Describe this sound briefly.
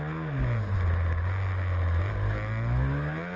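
Supermoto race motorcycle engine, heard from a camera mounted on the bike, revving hard. Its pitch climbs through the gears and drops sharply on the way into each corner, over and over, with wind rush behind it.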